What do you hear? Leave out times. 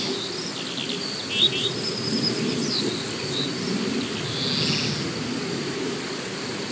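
Outdoor birdsong: many quick high chirps and twitters over a steady low background rumble.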